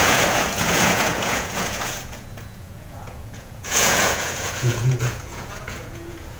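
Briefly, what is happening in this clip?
Dry banana leaves rustling and crackling as they are handled and spread by hand.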